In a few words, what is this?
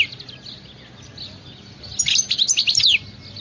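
goldfinch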